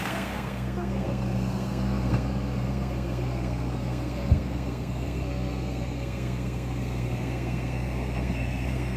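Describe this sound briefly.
Heavy diesel engine of an excavator running with a steady low drone.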